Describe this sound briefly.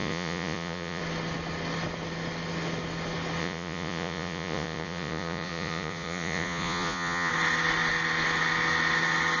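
Two small boat engines racing at full throttle: a 1961 Johnson Seahorse 10 hp two-stroke outboard close by and a 23 hp Briggs & Stratton Vanguard mud motor alongside, with water rushing past the hulls.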